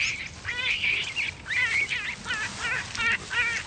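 A rapid, uneven run of high, arched animal calls, about three a second, some overlapping.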